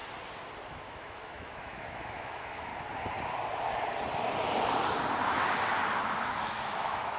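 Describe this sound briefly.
Vehicles passing by.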